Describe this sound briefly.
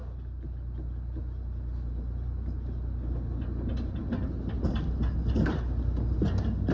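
A manual pallet jack rolls a loaded pallet across a box truck's cargo floor, its wheels rumbling and clattering.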